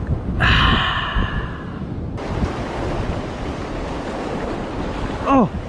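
Surf washing over a rocky shoreline, with wind buffeting the microphone. A louder hiss runs for about two seconds from about half a second in, and a short sound sliding down in pitch stands out near the end.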